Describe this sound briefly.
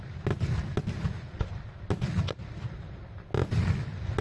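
Daytime fireworks display: aerial shells bursting in a rapid, irregular run of loud bangs, many overlapping in dense clusters, over a continuous low rumble of booms.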